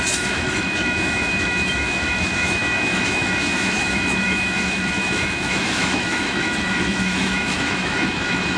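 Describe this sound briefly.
Freight cars of a long manifest train rolling past close by: a steady rumble and clatter of steel wheels on the rails, with a few thin, steady high tones above it.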